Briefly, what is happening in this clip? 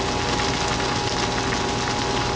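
Water at a rolling boil in a small saucepan of instant ramen noodles: a steady bubbling hiss with faint crackles, over a faint steady hum.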